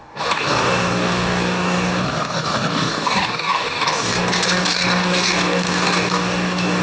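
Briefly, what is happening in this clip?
Jura S8 Chrome super-automatic espresso machine starting a hot-water cycle.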